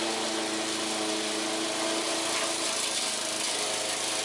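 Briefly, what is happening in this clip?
Walk-behind petrol rotary lawn mower with a Briggs & Stratton engine, running steadily while mowing grass. Its engine note dips and recovers slightly as it works through the grass.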